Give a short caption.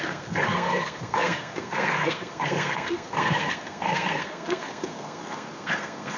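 Small dog growling in short, rough bursts, over and over, while playing tug on a flying disc. A few sharp clicks cut in.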